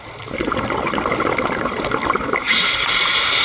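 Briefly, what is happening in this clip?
A diver breathing through a scuba regulator underwater.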